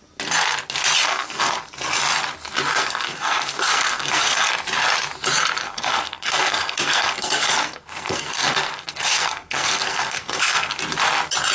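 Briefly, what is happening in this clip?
Roasted peanuts rattling against a metal pan as they are moved around: dense runs of small clicks in stretches, broken by short pauses.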